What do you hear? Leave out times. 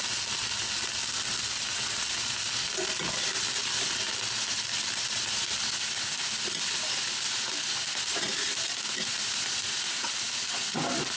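Boiled pork pieces sizzling as they fry in oil with garlic and onion in a wok, stirred with a wooden spoon that knocks and scrapes against the pan in scattered clicks.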